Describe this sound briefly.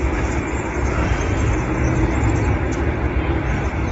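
Steady low outdoor background rumble, with faint high chirps and ticks now and then.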